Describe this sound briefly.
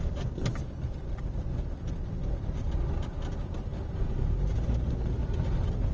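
Car driving on the road, a steady low rumble of engine and road noise as heard by a dashcam in the car.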